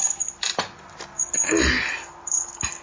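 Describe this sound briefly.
Light metallic jingling and clicks as a cat wand toy is shaken and handled over a cardboard box.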